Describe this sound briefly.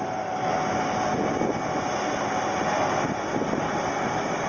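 New Holland CS6050 combine harvester running while cutting rice, its engine and threshing machinery making a steady drone that grows gradually louder as it comes nearer.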